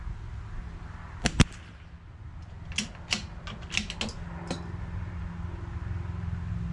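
Sharp clicks from the rifle and its scope being handled at the shooting bench. Two come close together, then a run of about seven irregular clicks follows as a hand works the scope.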